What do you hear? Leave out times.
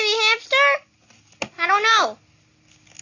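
A child's high-pitched voice makes two short vocalisations with no clear words, rising and falling in pitch.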